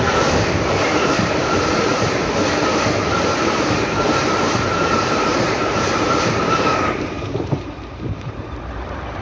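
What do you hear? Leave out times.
A small-profile Berlin U-Bahn train passes close by with a steady high wheel squeal and a rhythmic clatter of wheels over the rails.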